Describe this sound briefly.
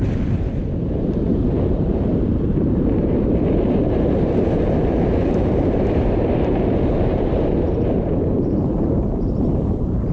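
Wind noise from the airflow of a paraglider in flight buffeting an action camera's microphone: a loud, steady low rumble.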